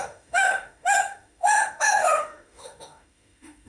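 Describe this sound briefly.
African grey parrots whistling and chattering.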